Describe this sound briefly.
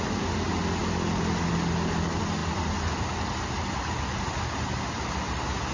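Steady rush of fountain water jets spraying and splashing into a pool, mixed with road traffic.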